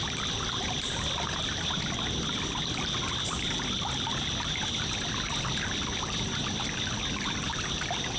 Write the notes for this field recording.
Recording from bank of Perunque Creek in Quail Ridge Park